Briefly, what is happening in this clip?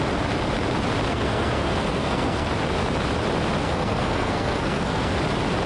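Moto Guzzi Griso V-twin motorcycle cruising at a steady road speed: engine note and wind rush blend into one loud, unbroken noise.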